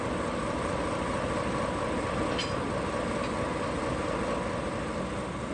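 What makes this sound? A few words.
diesel locomotive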